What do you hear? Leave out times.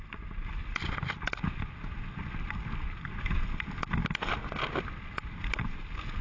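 Mountain bike clattering down a rough dirt-and-stone trail at speed: tyres crunching over loose ground and the frame and parts rattling, a dense run of irregular knocks over a continuous rushing noise.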